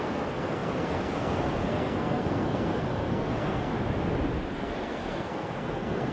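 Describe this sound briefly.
Ocean surf breaking and washing over shoreline rocks in a rising swell, a continuous rushing roar of foaming water.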